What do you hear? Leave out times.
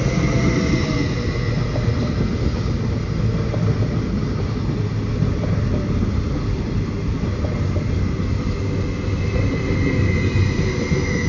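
Stadler FLIRT (ER160) electric multiple unit running on the line.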